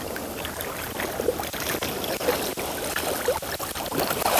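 Sea water sloshing gently, with scattered small splashes and ticks around a wading angler.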